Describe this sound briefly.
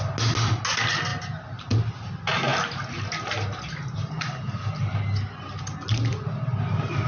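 Wet handling of a plucked broiler chicken carcass on a wet stone counter.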